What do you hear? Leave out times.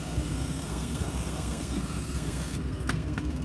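Pressure washer spraying a car wheel: a steady hiss of water over the washer's running engine.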